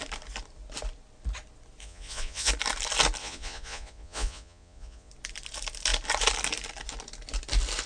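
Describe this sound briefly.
Sealed baseball card pack wrappers being torn open and crinkled by hand, in irregular bursts of tearing and crinkling.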